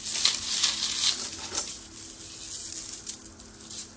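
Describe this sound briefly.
Plastic costume jewelry being handled.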